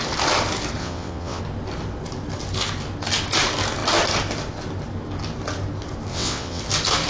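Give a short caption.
Foil trading-card pack wrappers being torn open and crinkled, with the cards inside being handled.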